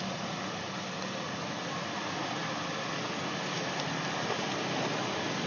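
Steady outdoor background noise: an even hum and hiss with a thin, continuous high-pitched whine.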